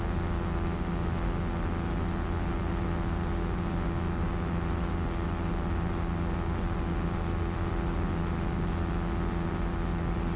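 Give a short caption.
Quicksilver Sport 2S ultralight aircraft's engine and propeller running at a steady, unchanging speed, a loud even hum of many tones over a low rumble.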